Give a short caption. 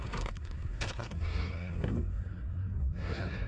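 Hands handling an RC helicopter and a Velcro strap inside a foam-lined aluminium carrying case.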